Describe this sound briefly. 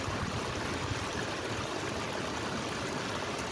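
A knife cutting small citrus fruits on a wooden board, with a few short scraping cuts.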